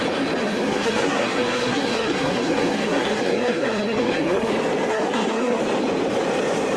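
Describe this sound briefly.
Freight train passing close by: a loud, steady rumble of steel wheels on the rails as autorack, tank and flat cars roll past.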